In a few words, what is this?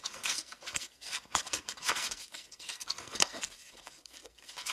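book pages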